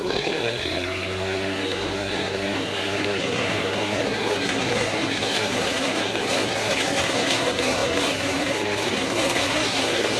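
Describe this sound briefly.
A single-cylinder four-stroke ATV engine under way on a dirt trail, heard from the rider's seat.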